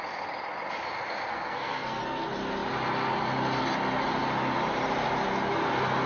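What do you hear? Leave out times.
Heavy dump truck's diesel engine approaching, growing steadily louder.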